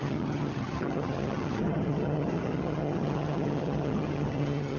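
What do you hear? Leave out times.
Steady rain with thunder.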